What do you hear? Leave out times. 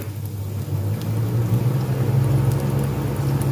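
Chopped onion sizzling in olive oil in a nonstick frying pan, stirred with a silicone spatula that clicks now and then against the pan, over a steady low hum.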